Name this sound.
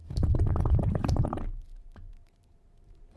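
water bubbles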